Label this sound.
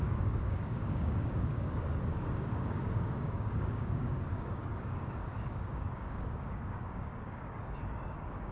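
wind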